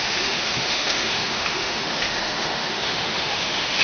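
Diced bacon and onions frying in a cast-iron skillet, giving a steady, even sizzle.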